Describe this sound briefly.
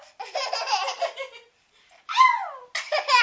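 A baby laughing in short bursts, with high squeals that slide up and down in pitch.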